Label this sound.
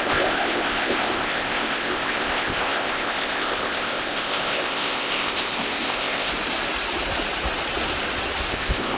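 flowing water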